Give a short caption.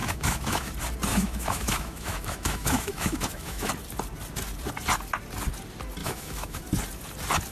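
Metal spoon stirring a stiff mix of broken biscuits, walnuts and chocolate in an enamel bowl: faint, irregular clicks, knocks and scrapes of the spoon against the bowl and the crumbs.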